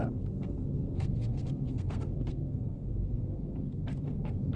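A sheet of A4 paper being handled and folded: short crisp rustles and crackles scattered through, over a steady low hum.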